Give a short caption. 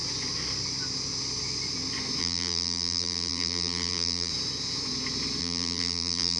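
Swaraj 963 tractor's diesel engine running steadily under load as its S-2216 backhoe digs a trench, with scattered sharp knocks of the bucket against stones. A steady high-pitched drone sits over the engine throughout.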